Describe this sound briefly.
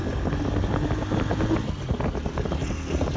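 Small motorcycle engine running steadily while riding, heard from the pillion seat.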